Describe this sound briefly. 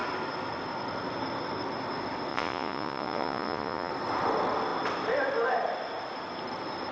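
Semi-automatic roll film laminator with sheet separator running.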